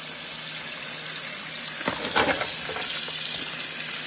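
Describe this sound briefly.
Kitchen tap running steadily into a stainless steel sink while crabs are rinsed under the stream.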